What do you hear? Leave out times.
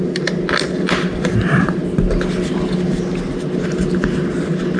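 Small precision screwdriver turning a tiny screw in the laptop's M.2 storage slot: faint scattered ticks and scrapes of metal on metal.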